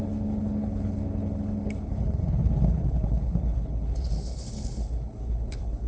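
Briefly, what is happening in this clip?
2017 Corvette Grand Sport's 6.2-litre V8 heard from the open-top cabin while driving.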